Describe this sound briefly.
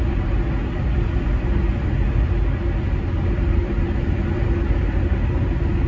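Steady low rumble of a car travelling at highway speed, mostly tyre and road noise with the engine under it, heard from inside the car.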